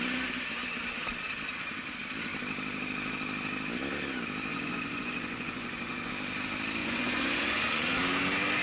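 2005 Honda CBR1000RR Fireblade's inline-four engine running at low speed, with a brief rise and fall in pitch a little before halfway, then pulling away with the pitch and loudness climbing steadily as the bike accelerates.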